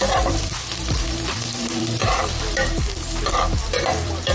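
Sliced onion and garlic sizzling in hot oil as they are sautéed in a speckled coated pot, with a spatula scraping and stirring through them in irregular strokes about every half second to a second.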